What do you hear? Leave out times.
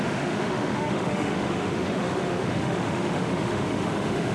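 A line of garden tractors driving slowly past one after another, their small engines running together in a steady, even mix.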